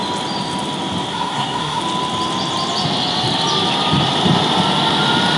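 Dortmund Stadtbahn tram approaching on wet street track, its running noise slowly growing louder, with a thin steady whine.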